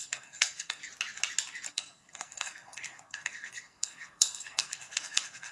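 Plastic spoon stirring and scraping a thick yogurt-and-yeast face-mask paste in a small bowl: a run of quick, irregular clicks and scrapes.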